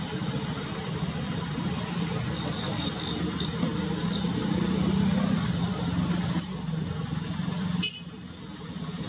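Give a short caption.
Slow road traffic.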